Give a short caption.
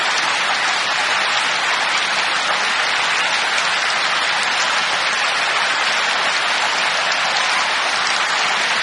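Steady rain falling.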